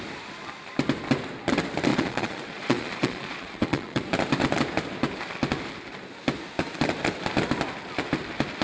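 Aerial fireworks bursting in quick succession: a dense run of sharp bangs and crackles, several a second, with no let-up.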